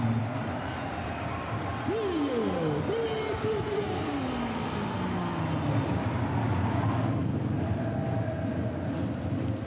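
Crowd noise in an indoor roller hockey arena after a home goal, with loud tones over it that slide down and swoop in pitch during the first half. The sound changes abruptly about two-thirds of the way in.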